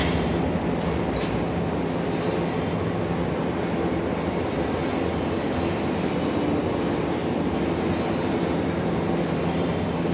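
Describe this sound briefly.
Milwaukee core drill running steadily with its core bit cutting, a constant motor hum under a grinding noise. Occasional sharp clinks come through.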